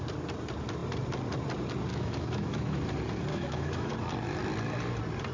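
A small engine idling steadily, with sharp, evenly spaced ticks about five times a second that thin out about halfway through.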